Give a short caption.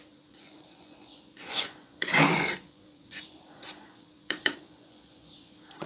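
Metal palette knife scraping, folding and smearing thick paint on a flat surface while mixing it, in a run of short, irregular strokes.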